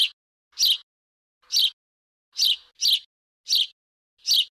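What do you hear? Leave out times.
Sparrow chick calling for its parent.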